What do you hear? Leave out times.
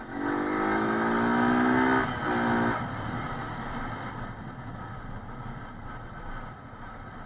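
Motorcycle engine accelerating.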